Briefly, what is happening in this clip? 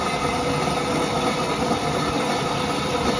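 Large sawmill band saw running and ripping a timber slab into boards: a steady whine over the hiss of the blade cutting wood, with little change from start to end.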